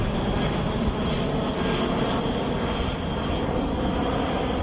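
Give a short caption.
Four-engine Boeing 747 freighter climbing out after takeoff and passing overhead: a loud, steady jet roar with a high whine that slowly falls in pitch as the aircraft goes over and away.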